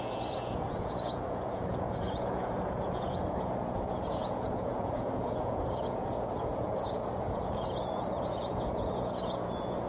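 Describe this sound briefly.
Outdoor nest ambience.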